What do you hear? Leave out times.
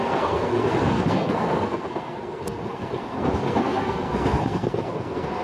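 A WDP4D diesel locomotive passes close at speed.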